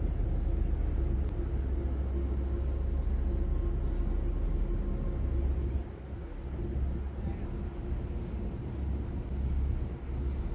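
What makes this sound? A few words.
ferry engine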